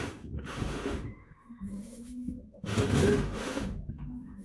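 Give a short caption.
Dry sand crumbling and collapsing into water, in four separate hissing, rustling bursts.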